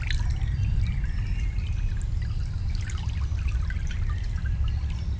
Chastre, Belgique - Orne river
A plane, a train going to Namur and a quiet river called Orne.